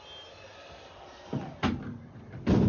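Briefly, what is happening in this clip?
Rear door of a Ford Transit Custom van being closed: a couple of lighter clunks.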